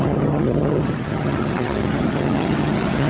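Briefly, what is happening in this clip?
Ferry's propeller wash churning and splashing in a steady rush against the stern of the Mega Express Two as it manoeuvres off the quay, with wind buffeting the microphone.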